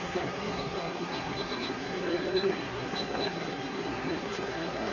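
Steady hum of a CNC turning center standing idle with its spindle stopped, with a few soft clicks as buttons on its control panel are pressed.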